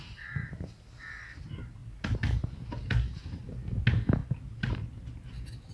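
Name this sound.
crow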